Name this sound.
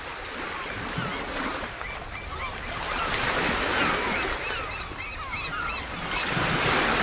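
ocean waves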